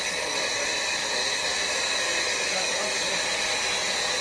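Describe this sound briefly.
Steady steam hiss from the narrow-gauge steam locomotive Mh.1 as it stands at the platform, with faint voices.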